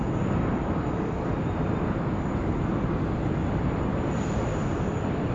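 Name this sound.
jet aircraft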